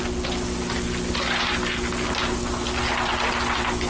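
Loose sheets being handled and sorted, rustling in short irregular bursts, over a steady low hum.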